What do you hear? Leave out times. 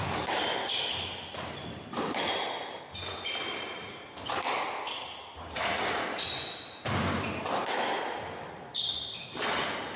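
Squash rally: repeated sharp hits of the ball off rackets and the court walls, echoing in the enclosed court, mixed with short squeaks of the players' shoes on the wooden floor.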